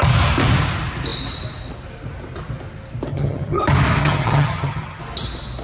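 Volleyballs spiked hard: a loud smack about a third of half a second in and another about three and a half seconds in, each echoing through a large indoor hall, the second followed by a few quicker, lighter bounces of the ball on the court.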